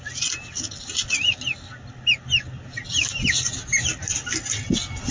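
Peregrine falcon settling onto its brood on the gravel of a nest box: scratching and rustling on the gravel, with a run of short, high chirping calls over a low steady hum.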